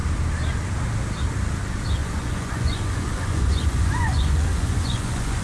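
A bird chirping repeatedly, one short high note about every three-quarters of a second. Another bird gives a brief arched call about three and a half seconds in, over a steady low rumble.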